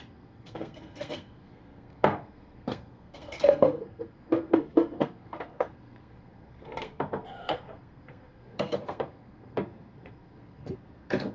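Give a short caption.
Irregular clinks and knocks of glass bottles and metal bar tools being picked up, handled and set down on a counter while a cocktail is mixed.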